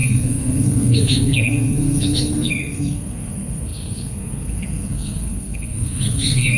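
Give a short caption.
Birds chirping in short repeated calls over a steady high hiss.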